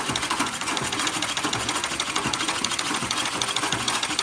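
Treadle-powered manual sewing machine stitching cloth: a rapid, steady mechanical clatter as the needle runs up and down.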